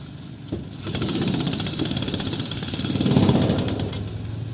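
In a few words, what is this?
jackhammer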